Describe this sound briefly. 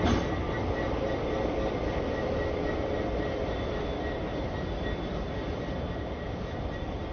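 Freight train rolling past close by: the trailing 82 class diesel locomotive goes by.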